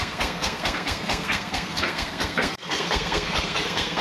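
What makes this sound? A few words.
sawmill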